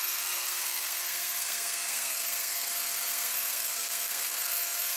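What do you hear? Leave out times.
Compact DeWalt jobsite table saw ripping a full sheet of plywood lengthwise, its motor and blade whining steadily.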